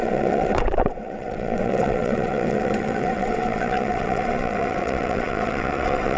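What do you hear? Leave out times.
Muffled underwater noise picked up through a camera's waterproof housing, a steady hum.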